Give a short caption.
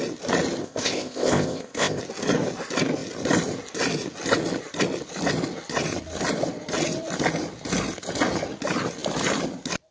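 Cow being milked by hand.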